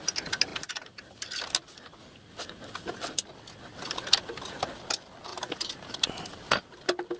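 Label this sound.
pipe fittings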